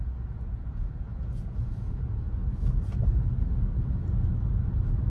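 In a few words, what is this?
tyre noise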